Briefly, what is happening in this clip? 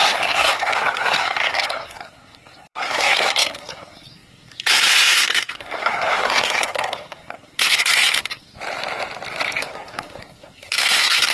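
Water sloshing and snail shells clattering against each other as snails are scrubbed and rinsed by hand in a basin, in irregular bursts.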